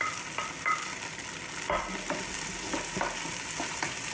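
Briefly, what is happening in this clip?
Chopped onion sizzling as it goes into hot oil in a pot and is sautéed. A wooden spatula scrapes and taps repeatedly as it pushes the onion off the plate and stirs it.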